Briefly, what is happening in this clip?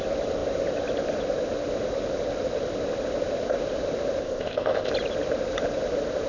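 Steady hum and hiss from the nest camera's microphone, with a thin constant high whine.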